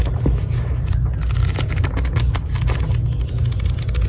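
Pages of a paperback book being flipped through by hand: a quick run of soft paper flicks, densest in the middle.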